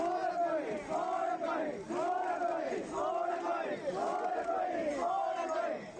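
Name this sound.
crowd chanting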